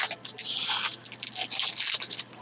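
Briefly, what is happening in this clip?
Foil trading-card pack wrapper crinkling and being torn open by hand: a close, irregular run of crackles and rustles.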